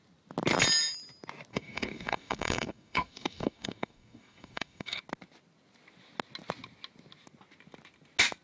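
Metallic clatter of a deactivated No. 4 Mk 2 Lee-Enfield rifle's bolt and receiver being worked. A loud ringing clank comes about half a second in, then a run of smaller clicks and knocks, scattered ticks, and one sharp click near the end.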